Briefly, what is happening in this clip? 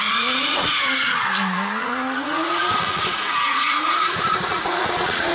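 Toyota JZX100 Chaser's 2.5-litre turbocharged 1JZ-GTE straight-six revving up and down over and over while the rear tyres squeal, as the car drifts in circles.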